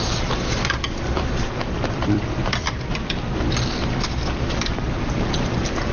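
A person eating at a table: chewing, with light clicks of chopsticks and a spoon against dishes, over a steady low hum.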